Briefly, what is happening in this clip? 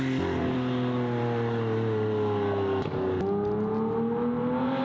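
A car engine running loud under load, its pitch climbing and dropping again several times as it is accelerated and let off.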